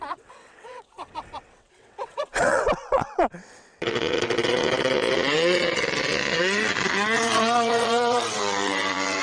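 Short shouts in the first few seconds, then a snowmobile engine starts abruptly. It revs up and down, then settles into a steady drone.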